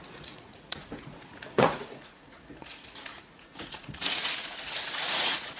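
Clear plastic bag crinkling and rustling as a handheld radio scanner is unwrapped from it, with one sharp tap about one and a half seconds in and denser, steadier crinkling near the end.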